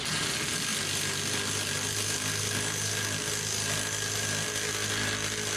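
Impact wrench hammering continuously as it drives the screw of a tractor-tire bead breaker, pulling the breaker's arm down to push the tire bead off the rim. It starts abruptly and cuts off sharply about six seconds later.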